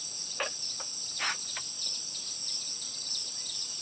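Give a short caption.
Steady high-pitched insect chirring with a handful of sharp, widely spaced taps and knocks of split bamboo slats being handled and fitted.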